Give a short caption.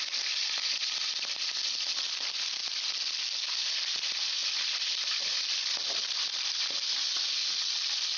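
Marinated pork tongue slices frying in hot oil in a steel wok: a loud, steady sizzle that starts suddenly as the first piece goes in.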